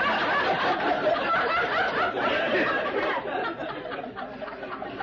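Audience laughing, many voices at once, dying down near the end.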